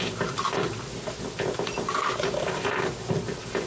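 Handling noise of a clip-on microphone being fastened to clothing: rustling with irregular clicks and knocks, the sharpest about one, two and three seconds in.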